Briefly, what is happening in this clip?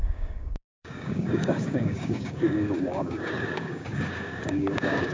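Wind rumbling on the microphone under low, hushed voices.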